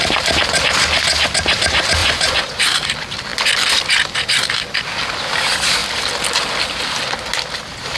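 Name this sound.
ferro rod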